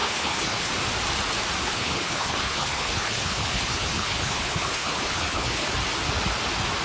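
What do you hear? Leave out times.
Steady rain falling on wet paving, an even hiss.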